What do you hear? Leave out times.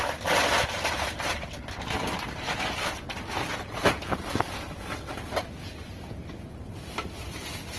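Thin plastic shopping bag crinkling and rustling in irregular bursts as it is handled.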